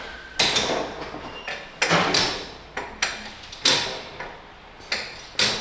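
A series of sharp knocks and clanks from hands-on work on a car, about seven at irregular intervals, each ringing out briefly.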